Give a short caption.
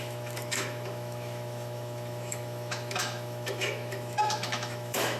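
Small hand clamps being set and pieces of bandsaw blade handled on a steel table.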